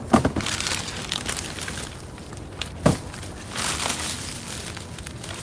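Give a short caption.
Plastic bags and wrapping crinkling and rustling as gloved hands rummage through a pile of discarded produce.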